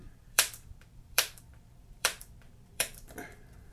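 Four sharp snaps, a little under a second apart, as stiff plastic packaging wrap is bent and worked at by hand with a plastic card to get it open.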